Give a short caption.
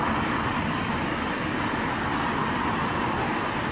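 Bentley Continental GTC standing while its fabric convertible roof folds down: a steady hum from the car and its roof mechanism.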